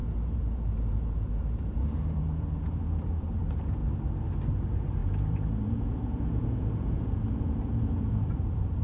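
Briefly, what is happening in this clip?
Volkswagen Touareg's V10 TDI diesel engine running from inside the cabin, mostly at idle.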